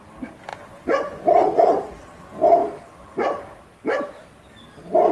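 A dog barking repeatedly, about seven short barks at uneven intervals.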